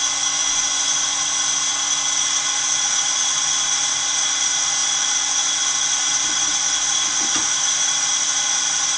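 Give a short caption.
Santoker Q5 coffee roaster running mid-roast: a steady mechanical whir with a high hiss and several fixed tones, and a few sharp single clicks.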